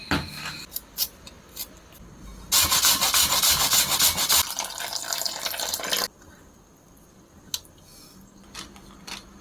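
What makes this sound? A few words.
grater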